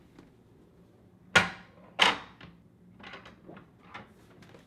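Two sharp door bangs about half a second apart, then a few faint knocks and clicks.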